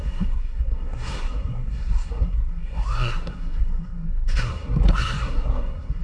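FPV quadcopter's brushless motors (MADUK Bando Smurfer 2406 1900kv) and propellers whining, the pitch rising and falling back with each throttle punch, several times about a second or two apart, over a steady low rumble.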